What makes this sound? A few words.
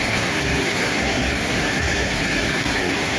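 water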